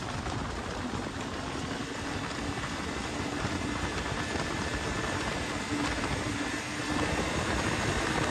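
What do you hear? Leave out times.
Snowmobile running at speed over snow-covered ice: a steady rush of wind on the microphone over the engine and track noise.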